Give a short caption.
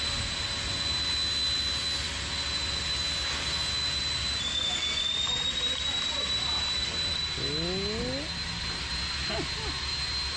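A motor running with a steady high-pitched whine over a low rumble.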